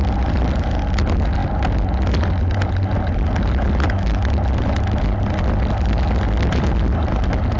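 Wind buffeting the microphone of a bike-mounted action camera at about 40 km/h, over a steady rumble of road-bike tyres on brick paving, with scattered sharp clicks and rattles.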